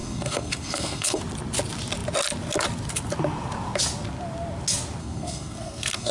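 Scattered wooden knocks and short scraping strokes from a chisel clearing waste out of a dado notch in a pressure-treated board.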